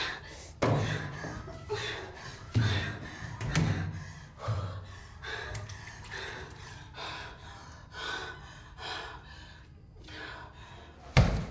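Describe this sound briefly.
A woman panting and gasping in short breaths, with a few knocks and thuds as she moves.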